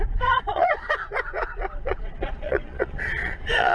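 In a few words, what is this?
police siren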